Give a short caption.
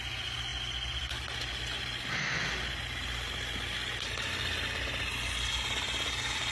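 Small electric motor of a battery-powered licking-tongue gadget, whirring steadily with a wavering high whine over a low hum.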